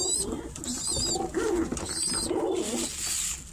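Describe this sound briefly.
Domestic pigeons cooing.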